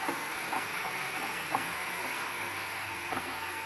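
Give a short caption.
Chopped onion, capsicum and sauces sizzling steadily in oil in a frying pan over a low flame, with a wooden spatula stirring and scraping through them and giving small light knocks against the pan now and then.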